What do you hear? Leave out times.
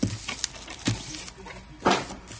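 A 2019-20 Panini Prizm NBA blaster box being torn open by hand: its cardboard and wrapping crinkle and tear in several bursts.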